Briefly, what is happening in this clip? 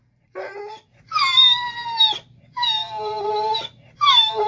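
A dog whining and howling. A run of short cries comes first.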